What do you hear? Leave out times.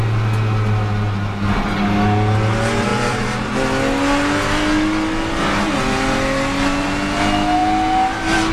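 BMW M2 Competition's twin-turbo straight-six heard from inside the car under hard acceleration on track: the engine note climbs through the revs and drops suddenly at each upshift, again and again, over steady road and wind noise.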